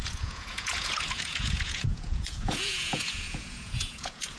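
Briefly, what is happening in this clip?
Canoe on the water: low water sloshing and irregular dull knocks against the hull, with a handful of sharp clicks scattered through.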